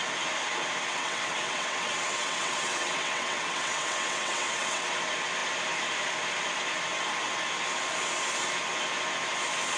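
Benchtop combination belt-and-disc sander running steadily, a small piece held against its sanding disc.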